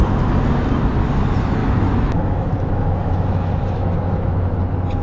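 Steady low outdoor rumble with hiss above it, dotted with a few faint clicks; near the end the hiss cuts off abruptly, leaving only the lower rumble.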